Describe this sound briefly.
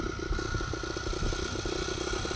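Dirt bike engine running steadily at a constant low speed with no revving, carrying a steady high whine over the exhaust note.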